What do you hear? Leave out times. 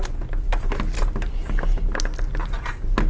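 Hands handling a football helmet chin strap: the fabric strap sliding through a metal D-ring and a plastic buckle being fitted, an irregular run of small rustles, scrapes and clicks.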